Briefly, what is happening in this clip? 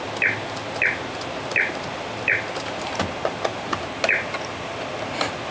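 Small hands tapping and slapping a laptop keyboard, giving scattered sharp clicks.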